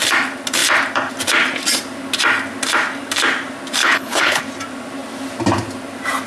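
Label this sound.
water tap, knife chopping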